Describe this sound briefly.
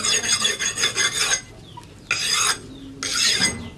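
Steel cleaver blade, forged from a leaf spring, being sharpened on a whetstone.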